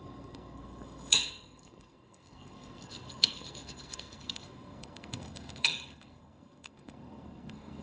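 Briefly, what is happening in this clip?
Metal fork and knife clinking and scraping against a ceramic plate while cutting through a waffle: about a dozen sharp, separate clinks scattered through, over a low steady background hum.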